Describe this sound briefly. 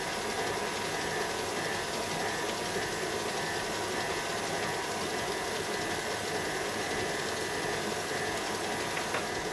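KitchenAid tilt-head stand mixer running steadily with its flat beater, beating an egg into creamed shortening and sugar, with a steady motor and gear whine.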